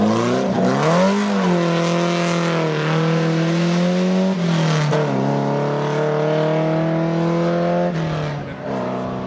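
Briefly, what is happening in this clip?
Rally cars, a BMW E30 3 Series and a Mercedes 190E, driven hard on the stage. The engine pitch climbs under full throttle and drops at each gear change, with off-throttle dips into corners and several long rising pulls.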